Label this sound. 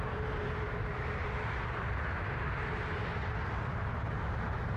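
turboprop airliner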